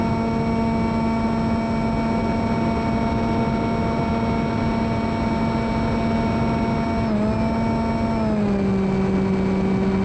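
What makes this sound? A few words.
model airplane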